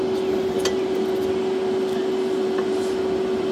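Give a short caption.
Pro-Cut X15 on-car brake lathe running, its drive motor turning the brake rotor on the car's hub: a steady hum with a constant tone and a few light clicks. The cutting bits are not yet cutting.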